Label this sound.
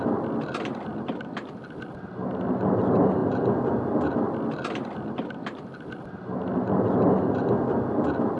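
thunder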